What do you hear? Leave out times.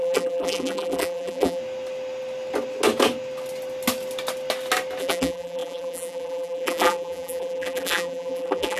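Hard plastic clicks, knocks and rattles as the front panel and grille of a ceiling cassette air conditioner are unclipped and handled.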